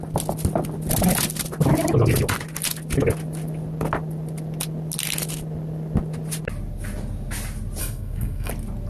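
Dry onion skin crackling and tearing as it is peeled off by hand, with sharp little clicks and knocks on the cutting board. Near the end this stops and a faint, steady low hum is left.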